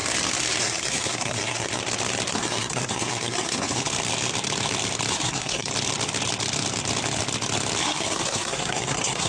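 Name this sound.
dragster engine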